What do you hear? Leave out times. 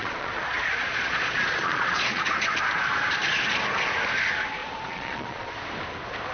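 Go-kart at racing speed, heard from on board.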